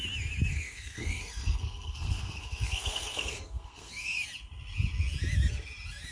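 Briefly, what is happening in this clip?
Axial SCX24 micro crawler's small electric motor and drivetrain whining, the pitch rising and falling with the throttle as it climbs a rock pile. Low rumble and a few thumps underneath.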